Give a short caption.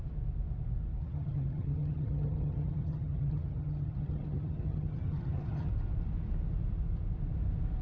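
A vehicle driving.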